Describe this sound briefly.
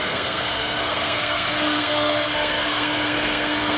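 CNC router spindle carving a wooden door panel: a steady cutting noise with a held whine.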